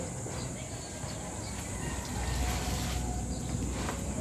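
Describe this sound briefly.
Wind rushing and gusting over the microphone.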